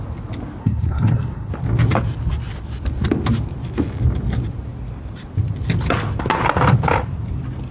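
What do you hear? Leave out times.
Kick scooter rolling on a skatepark ramp, its wheels and deck rattling and clacking.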